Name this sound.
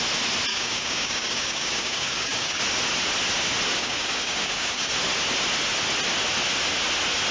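RC plane motor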